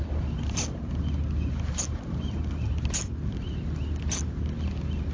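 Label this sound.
fishing reel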